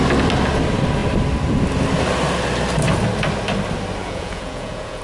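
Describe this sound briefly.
Backhoe loader's diesel engine running as the machine drives past, its note rising and falling several times.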